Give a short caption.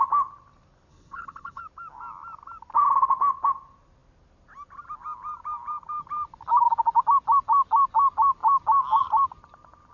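Zebra dove (local perkutut) cooing in its 'khong' voice: about seven phrases in turn, each a quick run of rapid trilled notes that swells to a louder, fuller rolling coo, with short pauses between.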